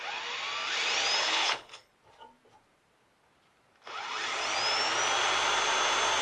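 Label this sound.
cordless drill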